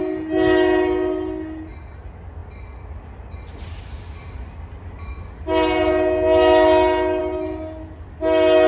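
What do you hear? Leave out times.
Union Pacific diesel freight locomotive sounding its multi-note air horn: two short blasts.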